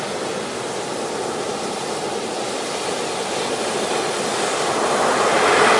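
Ocean surf washing up a beach: a softer stretch of wash, then a wave breaking and surging louder near the end.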